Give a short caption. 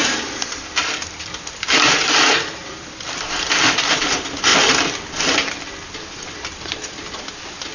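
A firewood log being pushed into the firebox of a small stainless-steel wood stove.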